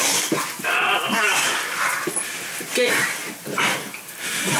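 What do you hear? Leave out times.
A dog vocalizing in short bursts while play-wrestling with a man, with scuffling on the carpet and the man's voice now and then.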